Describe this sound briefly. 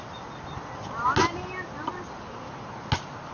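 Basketball bouncing on a hard outdoor court.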